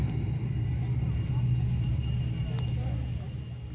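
Loud, low rumbling drone from a nighttime castle projection show's soundtrack over outdoor loudspeakers, easing off near the end.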